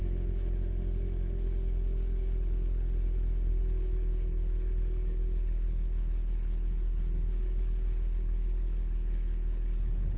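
2017 Honda Civic Si's 1.5-litre turbocharged four-cylinder idling steadily through a Remark cat-back exhaust, heard at the tailpipes as a low, even drone.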